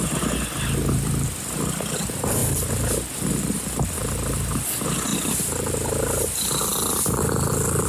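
A tabby cat purring close to the microphone: a faint low rumble that swells and fades about once a second with its breathing, a little louder near the end.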